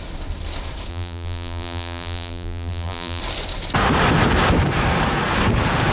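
Rain beating on a moving car's windshield, heard inside the cabin over a low road rumble. About three and a half seconds in it cuts abruptly to much louder wind from the tornado buffeting the microphone outdoors.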